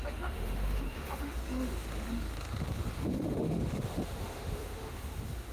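Street ambience: a low, steady rumble of car engines and traffic, with people's voices talking nearby and a louder patch of noise a little past halfway.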